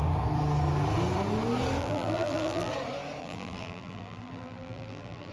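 Nissan GT-R and BMW M3 launching side by side in a drag race: a loud low rumble at the line, then the engines rev up in rising pitch through the gears. The sound fades from about two and a half seconds in as the cars pull away down the strip.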